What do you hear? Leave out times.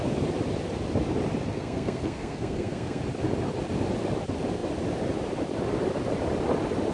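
Heavy surf breaking and washing up a sandy beach, a continuous rush that rises and falls with each set of waves, with wind buffeting the microphone.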